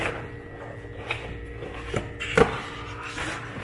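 Handling sounds as a plastic-wrapped metal plaque is pulled out of its cardboard box: a run of rustles and scrapes, the sharpest about two seconds in.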